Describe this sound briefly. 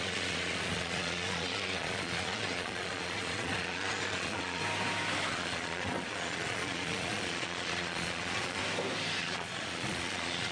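Numatic Henry Turbo cylinder vacuum cleaner running steadily, its floor tool pushed back and forth over hallway carpet.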